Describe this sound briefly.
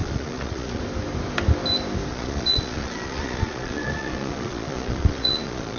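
Sharp split air conditioner's indoor unit giving short high acknowledgement beeps as it receives commands from an infrared remote, about a dozen in all, some in quick pairs and threes. Under them, the unit's steady running hum and faint remote button clicks.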